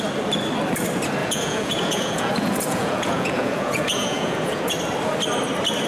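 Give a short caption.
Fencers' footwork on the piste during a foil bout: repeated stamps and thuds, with short high shoe squeaks at several points, over a steady murmur of voices in a large hall.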